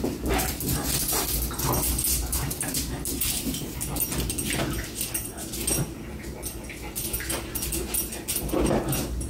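Small dogs playing together on a dog bed: faint scuffling and rustling with short clicks, and the odd soft dog vocalisation.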